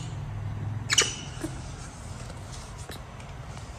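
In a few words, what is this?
monkey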